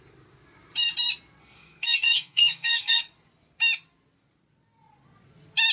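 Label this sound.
parrot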